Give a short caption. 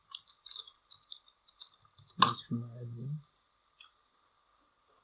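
Computer keyboard typing.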